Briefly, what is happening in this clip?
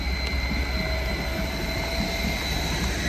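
Regional electric multiple unit passing on a track: a steady electric whine over a low rumble.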